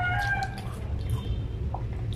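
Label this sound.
rooster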